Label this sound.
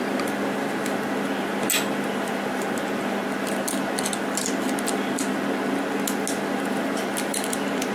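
Lego bricks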